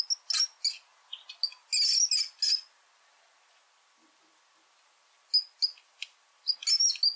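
Rat squeaking: short, high-pitched squeaks in quick clusters, a run in the first three seconds, a pause, then another run from about five and a half seconds in.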